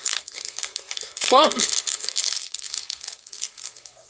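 A plastic candy wrapper crinkling as it is handled, in quick irregular crackles.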